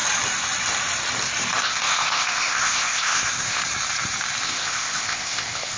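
Fish curry in thick coconut milk boiling in a clay pot, a steady sizzling hiss with scattered small crackles and a few sharper pops.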